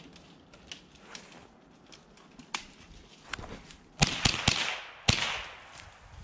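Footsteps through dry leaf litter and patchy snow, with scattered twig snaps. From about four seconds in comes a louder run of sharp snaps and rustling of dry brush, lasting about a second and a half.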